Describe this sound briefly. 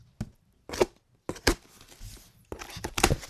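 Cardboard shipping box being opened: packing tape ripped away and the flaps pulled apart in a series of sharp rips.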